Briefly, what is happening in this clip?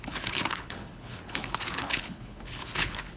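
Paper pages being leafed through: a run of short, crinkly rustles.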